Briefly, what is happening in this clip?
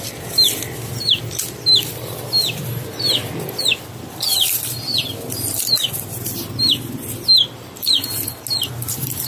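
Hand pruning shears snipping lemon tree twigs: sharp clicks now and then.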